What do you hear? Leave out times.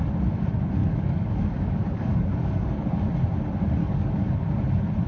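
A car driving at highway speed, heard from inside the cabin: a steady, unchanging low rumble of road and engine noise.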